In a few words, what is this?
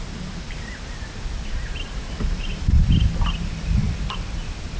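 birds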